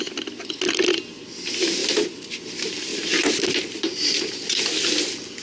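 Handling noise as nylon tactical bags and the camera are moved and set up: fabric rustling with a few sharp knocks, the loudest about a second in and about three and a half seconds in.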